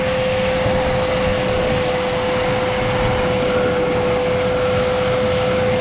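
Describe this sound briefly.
Wet/dry shop vacuum running steadily, its hose sucking dirt and debris out of an irrigation valve box.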